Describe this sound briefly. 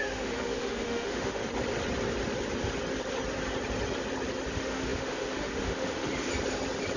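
Caterpillar 426F backhoe loader's diesel engine running steadily under digging load.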